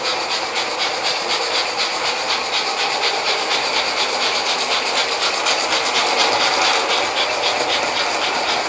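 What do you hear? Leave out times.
American Flyer S-gauge toy trains running on tinplate track.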